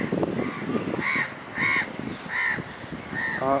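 A crow cawing repeatedly, about six caws spaced a little over half a second apart, over a low background murmur.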